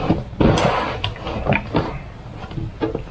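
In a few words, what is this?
plastic capsule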